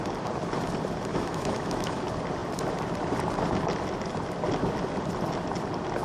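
Golf cart rolling over a gravel road: a steady crunch of tyres on loose gravel, with scattered clicks and knocks as it bumps over stones, the sharpest about three and a half seconds in.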